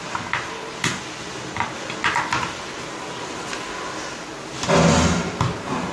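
Wooden keycaps being pressed onto a mechanical keyboard's switch stems: scattered sharp clicks, with a quick run of three about two seconds in. A louder scraping rustle lasts about half a second, some four and a half seconds in.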